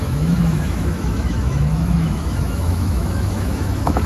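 Bellagio fountain water jets rushing and spraying back down onto the lake, a steady loud wash of water noise with a deep rumble underneath.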